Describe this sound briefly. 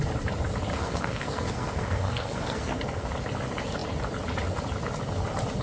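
A pot of food bubbling steadily at a boil over a wood fire, with many small pops.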